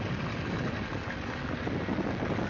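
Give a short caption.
Ural motorcycle's air-cooled boxer-twin engine running as the bike is ridden, heard from the handlebars with a steady rush of wind and road noise.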